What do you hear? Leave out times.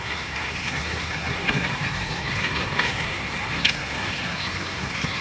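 Kubota farm tractor's diesel engine running steadily under load as it pulls a tillage implement through dry soil.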